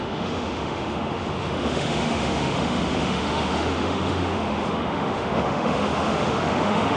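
Steady road traffic on a busy street, cars and engines passing, growing gradually louder.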